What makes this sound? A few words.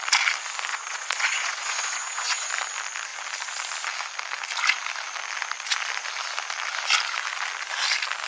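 footsteps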